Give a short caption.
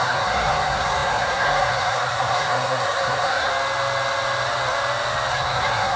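WLtoys V262 quadcopter's electric motors and propellers whining loud and steady, heard close up from the craft itself, the pitch wavering up and down as the throttle changes.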